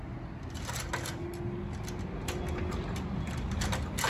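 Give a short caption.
Fiberglass extension ladder being shifted and set against a wall, its metal feet and rungs knocking and scraping on the concrete.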